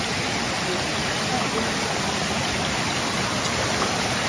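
Shallow mountain stream running over flat slate stones: a steady, even sound of flowing water.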